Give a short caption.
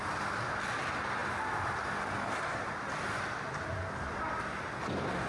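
Ice hockey play in a rink.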